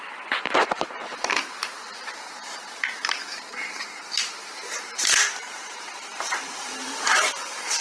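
Handling noise from a handheld phone camera: scattered sharp clicks and knocks, with a quick cluster of knocks about half a second in and one louder burst a little past the middle, over a steady low room hiss.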